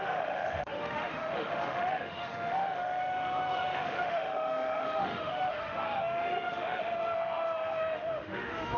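Football crowd voices from the stand: supporters chant together, holding one long drawn-out note for most of the time, over general shouting and chatter.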